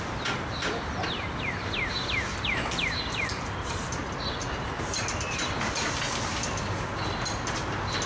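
MaxLine plastic air tubing being pushed through a PVC pipe held in a vise to straighten it: scattered sharp plastic clicks and knocks. A run of quick high chirps falling in pitch comes between about one and three seconds in.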